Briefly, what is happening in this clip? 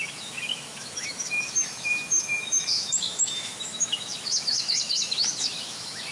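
Several songbirds singing over one another in repeated chirps, whistles and trills.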